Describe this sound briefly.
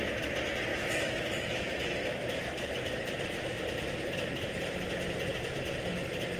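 Electric drive of a bifold hangar door running steadily as the door slowly lifts open.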